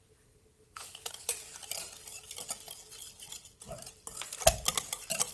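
Whisk beating a runny milk-and-egg mixture in a glass bowl: a fast, dense run of ticks and clinks against the glass. It starts about half a second in, pauses briefly near the middle, and cuts off suddenly.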